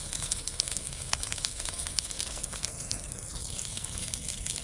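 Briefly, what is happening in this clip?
Dry brush and thorny scrub burning in the open, a dense, steady stream of small crackles and pops over a hiss.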